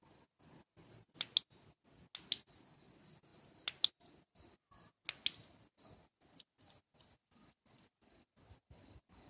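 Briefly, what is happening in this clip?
A cricket chirping.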